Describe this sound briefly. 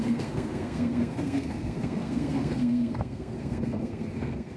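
Passenger train running past close by: a steady loud rumble of the coaches with a repeated clatter of wheels over the rail joints.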